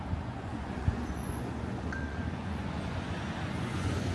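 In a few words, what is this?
traffic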